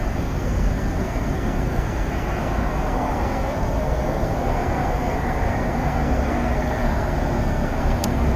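Steady outdoor rumble and hiss, with two faint clicks near the end.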